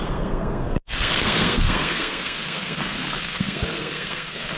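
Frozen rain pattering on a backpacking tent, heard from inside: a faint, even hiss with scattered small ticks that starts about a second in.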